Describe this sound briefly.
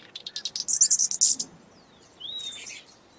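Songbirds chirping: sharp high chirps and short falling whistles in irregular clusters.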